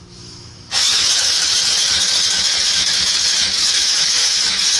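Honda Supra X125's single-cylinder engine running just after being started, then loud and harsh for about four seconds as the throttle is opened hard from about half a second in. It has just had its combustion chamber chemically decarbonized.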